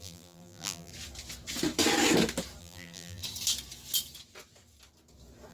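A steel tape measure being fetched and pulled out: scattered handling clicks and knocks, the loudest a short rattle about two seconds in, then two sharp clicks near the middle.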